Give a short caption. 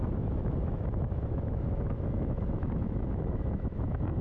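Wind buffeting the microphone aboard an open fishing boat on choppy water.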